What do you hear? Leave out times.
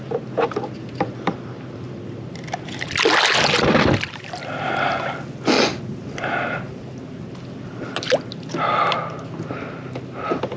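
A barracuda splashing in shallow water beside a kayak as it is landed.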